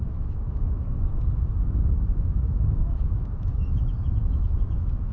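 A steady low outdoor rumble with a bird's quick run of about eight high chirps a little after three and a half seconds in.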